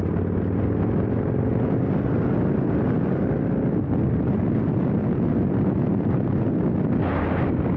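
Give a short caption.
Motorcycle engine running at road speed under heavy wind noise on the microphone.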